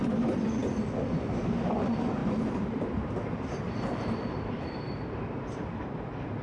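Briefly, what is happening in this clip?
Electric passenger train rolling through station pointwork.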